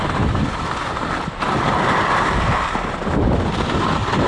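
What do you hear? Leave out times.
Wind buffeting the microphone of a camera moving downhill on skis, over the hiss of skis carving on snow, rising and falling in swells with the turns.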